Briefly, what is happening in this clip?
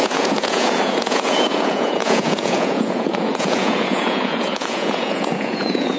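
Diwali fireworks and firecrackers going off in a dense, continuous crackle of rapid pops.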